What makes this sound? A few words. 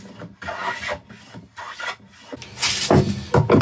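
hand plane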